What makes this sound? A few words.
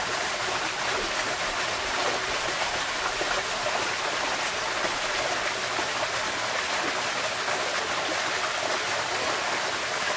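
stream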